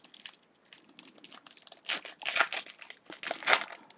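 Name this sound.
card pack wrapper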